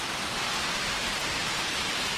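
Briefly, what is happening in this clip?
Steady heavy rain falling on the trees in a thunderstorm.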